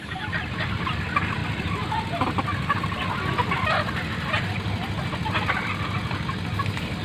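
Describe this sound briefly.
A flock of Sonali chickens clucking and calling over one another.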